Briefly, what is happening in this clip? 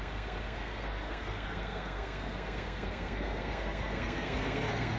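V/Line VLocity diesel railcar running in the distance: a steady rumbling hum that grows a little louder.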